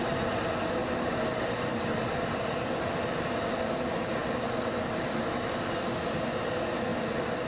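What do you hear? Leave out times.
Electric trains passing.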